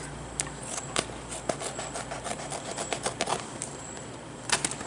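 Scissors snipping slits into the corners of a stiff duct tape pad, a scattered series of short sharp snips with crinkling of the tape as it is handled, and a quick cluster of snips about four and a half seconds in.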